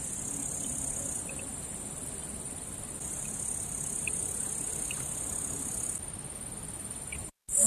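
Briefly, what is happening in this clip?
Insects chirring in the grass, a steady high-pitched buzz.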